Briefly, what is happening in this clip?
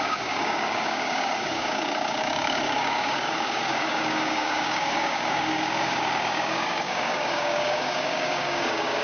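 Kubota M9540 tractor's diesel engine running steadily as the tractor pushes and levels earth with its front blade.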